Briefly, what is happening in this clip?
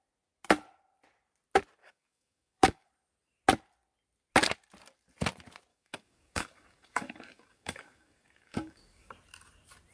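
Hand-tool woodworking.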